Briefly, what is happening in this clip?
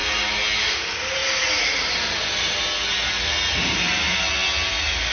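Angle grinder working on metal.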